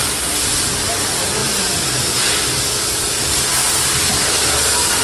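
Pressure washer spraying water against a car's underside: a steady hissing spray.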